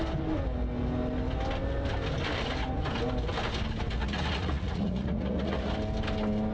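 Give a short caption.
BMW 325 Group H rally car's engine at full throttle, heard from inside the cabin. It climbs in pitch through each gear and drops back at every upshift, several times over. Gravel crackles and pings against the car's underbody throughout.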